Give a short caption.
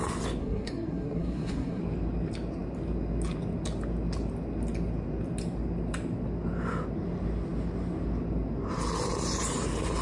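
Close-up eating of instant yakisoba noodles off a fork.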